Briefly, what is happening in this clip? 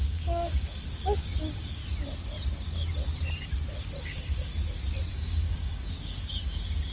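Outdoor ambience: a low, wavering rumble of wind on the microphone.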